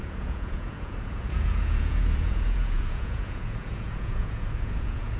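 Steady low rumble under a faint even hiss, growing louder about one and a half seconds in.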